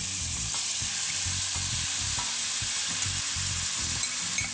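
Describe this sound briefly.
Marinated chicken pieces sizzling loudly in hot avocado oil in a stainless steel sauté pan, a steady frying hiss. Occasional short clicks of a spoon and spatula against the pan.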